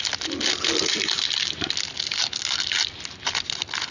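Small clear plastic toy wrapper crinkling and tearing as fingers pick it open, an irregular run of short crackles that is loudest about a second in.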